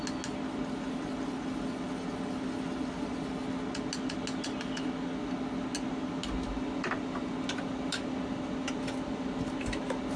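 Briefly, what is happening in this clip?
Steady hum of a Sunhouse induction cooktop running under a stainless steamer pot, with a light hiss. Scattered sharp clinks of metal and ceramic come through as the pot lid and bowls are handled.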